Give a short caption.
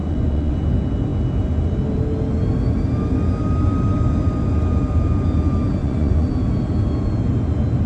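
Cabin noise of an Airbus A330-203 on approach, heard from a window seat beside its General Electric CF6-80E1 turbofan: a steady jet roar with a thin engine whine on top.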